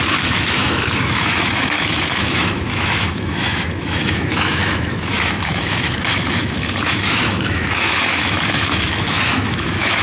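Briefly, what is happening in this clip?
A dry concrete cake of cement and sand being crumbled by hand, its grit and powder pouring onto a heap on a plastic sheet. It makes a continuous gritty crackle.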